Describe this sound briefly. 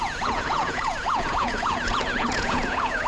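Mountain bike hydraulic disc brakes squealing under braking on a slippery descent. The squeal wavers.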